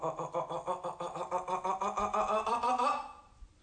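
A woman's voice holding one long wordless sound, a drawn-out hum or moan on a single pitch with a slight wobble. It rises a little near the end and stops a little over two and a half seconds in.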